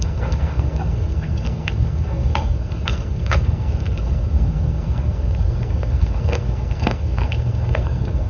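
A Doberman chewing and crunching chicken wings, with irregular sharp crunches, a few much louder than the rest.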